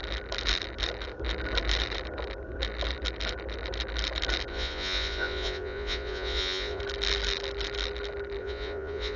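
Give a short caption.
Ride noise from a bicycle-mounted camera: wind rumbling on the microphone and the rattle of the bike and camera over the road.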